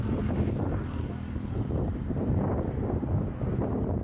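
Wind buffeting the microphone: a loud, irregular low rumble that swells and eases in gusts.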